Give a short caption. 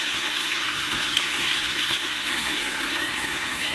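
Meat searing in hot fat inside an Afghan pressure cooker over a campfire: a steady sizzle with a few sharp pops.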